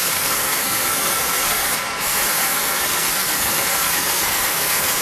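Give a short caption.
Sprayer on a pole-extension gun spraying the ceiling.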